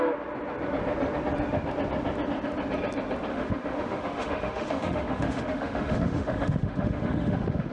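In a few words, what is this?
steam locomotive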